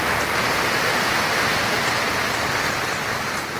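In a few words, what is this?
rain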